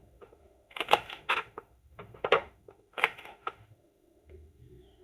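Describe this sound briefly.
Kitchen knife cutting shallots and garlic on a plastic cutting board: irregular sharp taps as the blade strikes the board.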